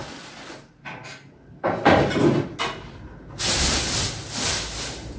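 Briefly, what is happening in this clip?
Handling noise close to the microphone: rustling and rubbing as cat hair is pulled off a rubber grooming glove and rolled into a ball in the hand. A few short rustles and knocks come first.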